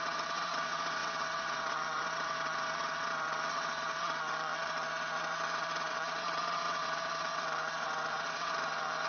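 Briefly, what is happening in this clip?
Nitro RC buggy's small glow-fuel engine idling steadily at an even, unchanging pitch.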